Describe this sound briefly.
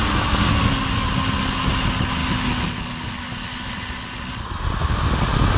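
Angle grinder with a cut-off wheel cutting into the steel shackle of a laminated padlock: a steady grinding noise over the motor's low hum, which sags and wavers under load.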